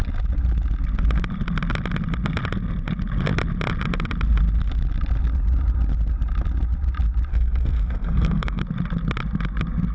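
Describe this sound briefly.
Mountain bike rolling fast down a rocky dirt trail, with a steady low rumble of wind on the camera microphone and frequent irregular knocks and clicks from the tyres striking stones and the bike rattling.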